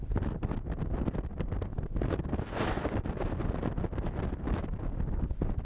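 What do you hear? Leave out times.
Strong, gusting wind buffeting the camera microphone: a loud, continuous rush, heaviest at the low end, that swells and eases with each gust.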